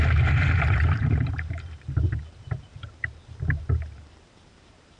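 Electric RC race boat coasting off the throttle: the rush of the hull through the water fades away over the first second or so, then water slaps against the hull about five times as it drops off plane and settles, and it goes quiet.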